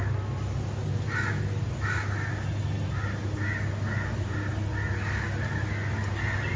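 Birds calling over and over, short calls several a second, more crowded near the end, over a steady low hum.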